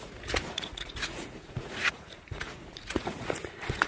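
Hiking boots stepping along a wet, muddy trail, a series of soft, uneven footfalls.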